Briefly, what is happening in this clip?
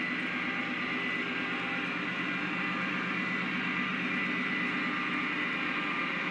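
Lionel Legacy model freight train running past on three-rail track: a steady rolling rumble with a constant motor hum.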